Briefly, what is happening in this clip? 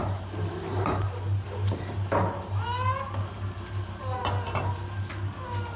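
A cleaver chopping vegetables on a thick round wooden chopping block.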